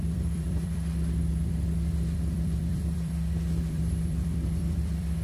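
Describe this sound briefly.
High-speed passenger ferry's engines running at cruise, a loud steady low drone with no change in pitch.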